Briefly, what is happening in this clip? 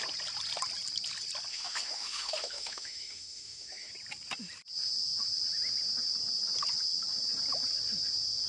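Hands splashing and swishing in shallow river water while washing.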